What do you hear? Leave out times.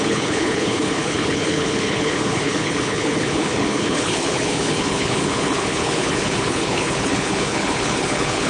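Band sawmill running with a steady mechanical drone.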